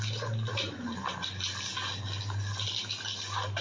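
Tarot cards being handled and drawn from a small deck box: soft scattered rustles and light clicks over a steady low hum.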